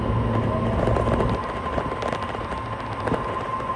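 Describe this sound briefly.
JR Joban Line electric train running with a steady low rumble and a steady whine.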